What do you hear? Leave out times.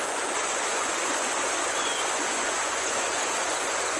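Steady rushing water, like a stream or waterfall, at an even level, with faint short high chirps now and then.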